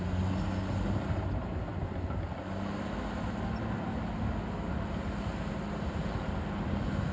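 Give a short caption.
Heavy diesel engines of bulldozers and a dump truck at work.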